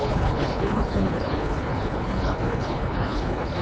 Berlin: Vermessungspunkt Maybachufer / Bürknerstraße - Klangvermessung Kreuzkölln ::: 10.06.2011 ::: 18:31
Berlin, Germany